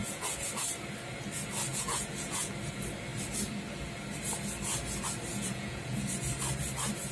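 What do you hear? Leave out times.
Pen drawing on paper: short scratching strokes in quick clusters as lines are sketched, with light ticks of the tip between them.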